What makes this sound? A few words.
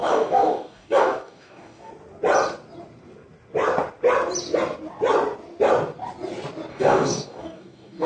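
dog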